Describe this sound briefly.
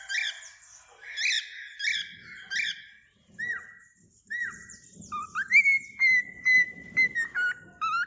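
Cockatiels chirping and whistling: many short repeated calls and warbling whistles that glide up and down.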